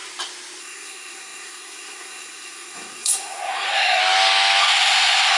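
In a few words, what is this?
cooling fan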